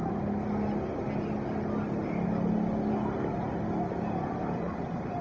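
Steady outdoor rumble of vehicle traffic, with no sharp sounds standing out.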